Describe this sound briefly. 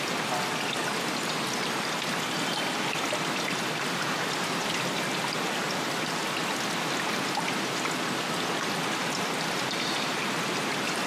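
Running water trickling and splashing steadily, with many sharp drops falling and pattering throughout.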